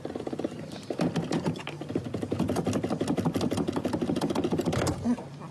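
Fast run of clicking and rattling from hands working on the car's plastic windshield cowl panel and wiper arm, with a sharper knock about half a second in and a louder one near the end.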